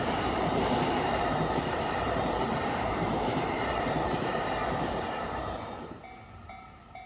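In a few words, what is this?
railroad crossing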